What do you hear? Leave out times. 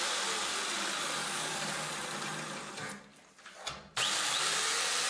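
Electric jigsaw cutting notches in a white kitchen cupboard panel, the motor running steadily under the rasp of the reciprocating blade.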